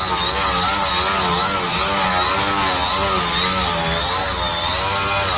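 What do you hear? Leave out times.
3D-T63 foam radio-controlled 3D plane hovering in a prop hang, its motor and propeller buzzing with a pitch that rises and falls constantly as the throttle is worked to hold the hover, over a thin high whine.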